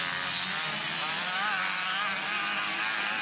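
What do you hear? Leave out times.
Motocross dirt bike engines revving hard and rising and falling in pitch as the bikes ride past on the track, with a high hissing noise throughout.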